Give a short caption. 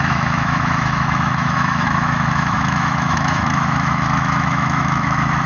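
Small walk-behind rotary tiller engine running steadily under load as its tines churn the soil.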